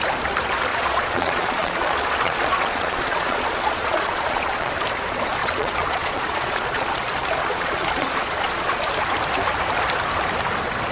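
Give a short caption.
Gentle stream flowing steadily, a continuous rush of water flecked with small splashes and trickles.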